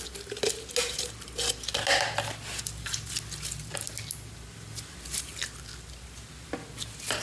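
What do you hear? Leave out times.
Clear glitter slime handled by hand.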